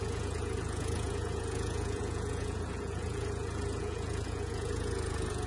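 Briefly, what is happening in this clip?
Massey Ferguson 245's three-cylinder diesel engine running steadily as the tractor pulls a seed drill.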